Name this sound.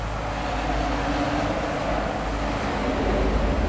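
background noise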